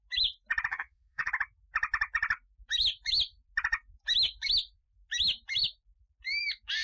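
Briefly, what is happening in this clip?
Female greater green leafbird (cucak hijau) calling, a lure call for trapping. It is a loud, busy run of varied chirps and squeaky notes with a series of quick rising notes and stretches of fast chattering trills, broken only by short gaps.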